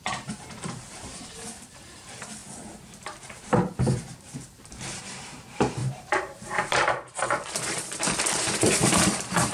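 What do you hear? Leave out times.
Hands handling the parts of a balsa-and-plywood model airplane kit.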